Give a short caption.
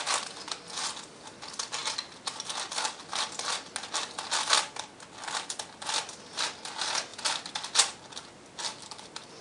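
V-Cube 7 (7x7x7 puzzle cube) being turned by hand: quick runs of plastic layers clicking and clacking as they rotate.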